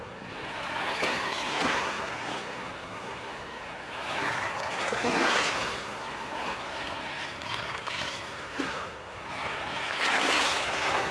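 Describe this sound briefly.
Shallow stream water running over a bed of rounded pebbles.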